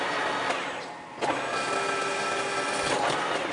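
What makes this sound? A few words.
lathe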